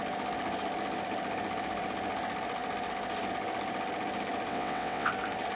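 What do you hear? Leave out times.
Super 8 film projector running: a steady mechanical whirr and chatter from its motor and film advance.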